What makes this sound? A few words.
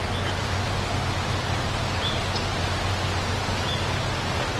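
outdoor ambience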